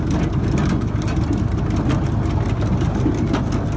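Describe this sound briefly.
Tractor-drawn cup-chain potato planter running: a dense, steady rattle and clatter from the chain of cups lifting seed potatoes out of the hopper, over the steady running of the tractor's engine.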